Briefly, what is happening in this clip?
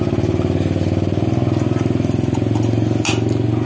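Another engine idling steadily, with a few sharp metal clicks as valve lifters are set into an aluminium cylinder head.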